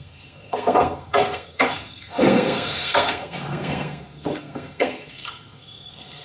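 Metal spoon stirring a dry flour and semolina mix in a frying pan, scraping across the pan and clinking sharply against its rim several times. The mix is being dry-roasted over the flame.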